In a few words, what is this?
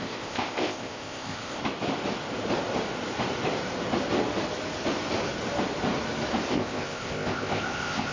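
train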